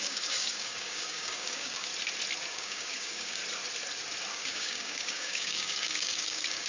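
Water running from a sink faucet, splashing over a wet puppy's fur and into the sink basin: a steady hiss with many small splashes.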